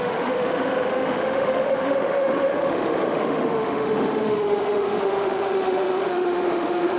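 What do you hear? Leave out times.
Moscow Metro train's electric traction motors whining in a chord of tones.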